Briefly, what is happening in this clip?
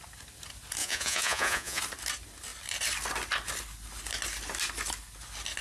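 Pages of a small glossy booklet of magazine-thickness paper being turned by hand: a series of short, irregular paper rustles and flicks.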